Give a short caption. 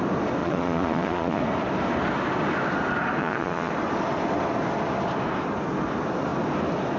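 Steady wind noise rushing over the microphone, loud and even throughout.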